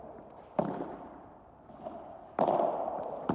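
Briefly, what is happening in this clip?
Padel rally.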